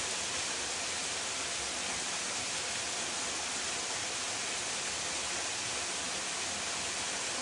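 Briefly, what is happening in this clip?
Small waterfall pouring down a rock face into a shallow pool, a steady rush of falling water.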